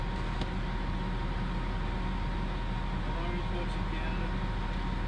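Steady low rumble of a truck's engine heard inside the cabin, with a faint steady high tone running over it.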